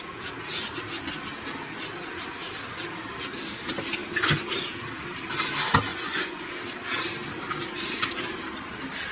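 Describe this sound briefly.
A cloth rubbing and wiping over a wooden surface, with a few sharp knocks of wood being handled.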